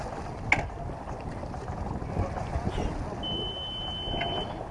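Wind buffeting the microphone and water noise aboard a sailing yacht under way, with a brief steady high tone about three and a half seconds in.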